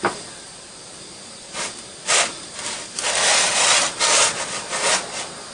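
Crusty bolillo bread halves scraping and rubbing against a nonstick griddle pan as they are handled and moved: a few short scrapes, then a longer rubbing stretch of about two seconds past the middle.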